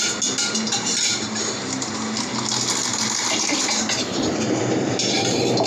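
A spoon stirring liquid drink mix in a steel bowl, with repeated quick clinks and scraping against the sides of the bowl.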